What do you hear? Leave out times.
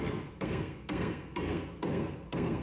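Steel hammer driving a spot weld removal chisel into the two sheet-steel skins of a rusty car sill, cutting through the spot welds.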